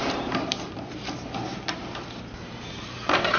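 Base ten rods being laid out by hand on a sheet of paper on a tabletop: a few separate light clicks and taps, then a louder spell of handling and rustling about three seconds in.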